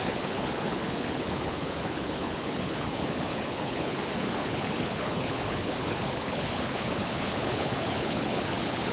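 Galboda waterfall, about 30 m high, pouring down in full, forceful flow. It makes a loud, even rush of falling water with no breaks.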